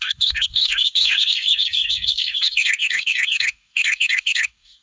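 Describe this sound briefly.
Sooty-headed bulbul singing loudly and almost nonstop.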